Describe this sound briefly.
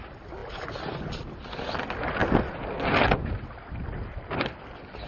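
Wind and sea water rushing past a small sailboat under sail, rising and falling in several surges.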